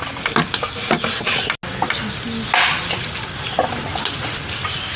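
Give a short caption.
Cleaver chopping raw meat on a wooden cutting board: irregular sharp knocks of the blade into the board, sometimes in quick runs.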